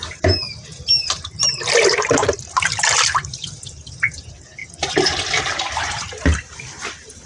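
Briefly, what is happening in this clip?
Pond water draining down an earthen outlet channel, splashing and trickling in irregular bursts.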